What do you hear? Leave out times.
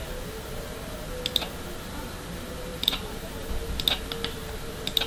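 Computer mouse clicks.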